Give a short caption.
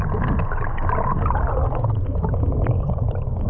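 Muffled gurgling and sloshing water with scattered knocks and clicks.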